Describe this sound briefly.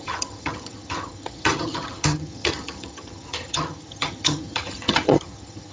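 Utility knife blade scraping and nicking the plastic insulation of 450-ohm ladder line as it is cut away.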